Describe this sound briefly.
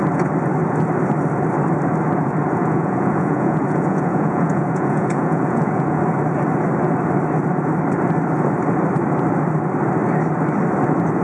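Cabin noise of a Boeing 747 cruising at high altitude and speed: a steady, even rush of airflow and engine noise that does not change.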